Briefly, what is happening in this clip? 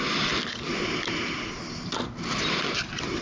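Clear plastic packs of tungsten worm weights being handled and opened, a soft uneven rustle with a few small sharp clicks.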